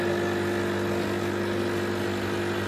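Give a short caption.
A few sharp knocks of metal coffee tools.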